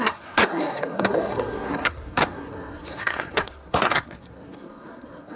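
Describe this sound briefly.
Skateboard wheels rolling on rough asphalt, broken over and over by sharp cracks of the tail popping and the board slapping down or clattering onto the ground during flat-ground tricks.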